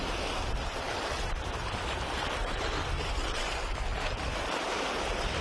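Wind buffeting the microphone: an uneven low rumble under a steady rushing hiss.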